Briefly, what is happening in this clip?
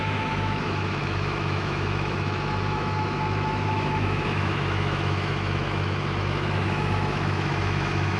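New Holland Fiat 480 tractor's diesel engine running steadily with an even low throb, a steady whine sounding over it.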